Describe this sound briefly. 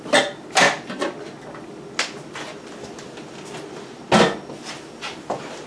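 A few separate clicks and knocks of hard kitchen items being handled: food processor parts being taken off and set down.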